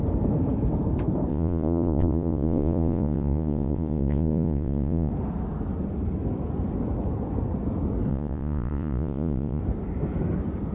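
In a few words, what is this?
thunder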